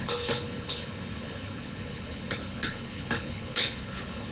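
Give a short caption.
Stir-frying in a wok.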